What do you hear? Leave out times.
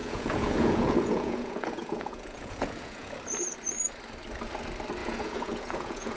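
Mountain bike descending a rocky dirt trail: wind buffeting the on-bike camera's microphone over the tyres crunching and the bike rattling on stones.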